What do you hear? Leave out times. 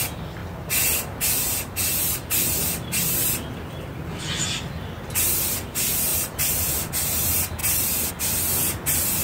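Aerosol can of primer rattling as it is shaken.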